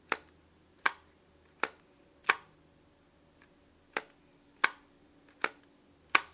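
Nokia E7's sliding QWERTY keyboard being snapped open and shut: eight sharp clicks, about one every three-quarters of a second, in two runs of four with a short pause between.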